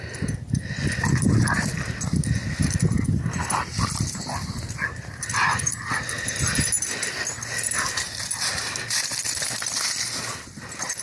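Two puppies play-fighting on sand: irregular dog vocalisations with scuffling and pawing in the sand, and a loud rush of noise about nine seconds in.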